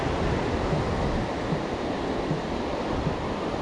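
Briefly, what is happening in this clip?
Ocean surf washing onto a beach: a steady, even rush of waves that slowly swells and eases, with wind buffeting the microphone.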